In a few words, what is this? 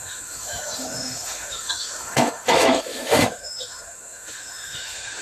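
metal parts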